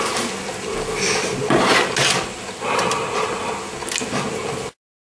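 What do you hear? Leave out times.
Metal spoon and tongs scraping and clinking against a stainless steel pot and pan as baked eggplant is moved into tomato sauce: a few sharp clinks over a faint background.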